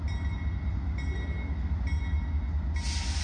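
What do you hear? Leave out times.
BNSF diesel freight locomotive hauling a grain train, its deep engine and rail rumble growing steadily louder as it approaches and draws alongside.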